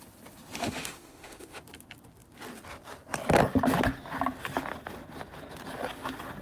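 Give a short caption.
Hands rummaging in a cardboard parts box for a handlebar riser clamp, with scrapes and clicks of cardboard and parts.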